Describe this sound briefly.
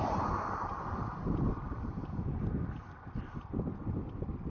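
Wind buffeting the microphone with a steady low rumble.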